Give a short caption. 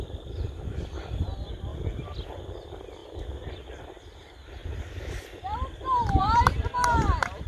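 Wind buffeting the microphone in gusts.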